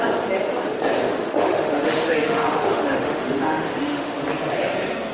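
Indistinct chatter of several people in a large, echoing gallery hall, with footsteps and a few sharp knocks on the wooden floor.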